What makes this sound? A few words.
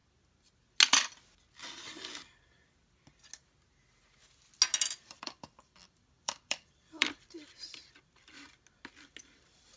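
handling noise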